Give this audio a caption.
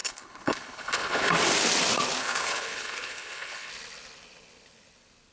Sound effects > Other mechanisms, engines, machines
Bicycle riding in the forest, with a yeeted object. Location: Poland Time: November 2025 Recorder: Zoom H6 - XYH-6 Mic Capsule
bicycle, impact, bike, stereo, forest, field-recording